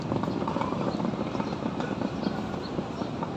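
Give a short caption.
Outdoor background noise with many scattered light clicks and taps, irregular rather than rhythmic.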